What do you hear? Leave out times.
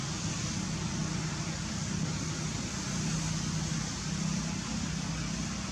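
Steady outdoor background noise: a continuous low rumble with hiss above it, without distinct events.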